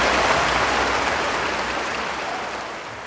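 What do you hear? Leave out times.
Large crowd applauding.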